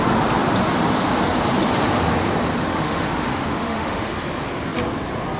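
Steady rush of road traffic noise, easing off slightly over several seconds.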